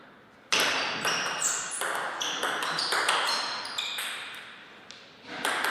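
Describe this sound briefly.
Table tennis rallies.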